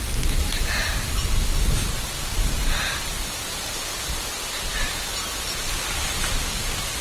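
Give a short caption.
Wind buffeting the microphone outdoors: a loud, gusty low rumble under a steady hiss.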